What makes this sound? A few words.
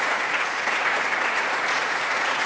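applause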